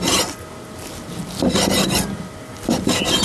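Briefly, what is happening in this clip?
Knife strokes cutting through food on a wooden cutting board.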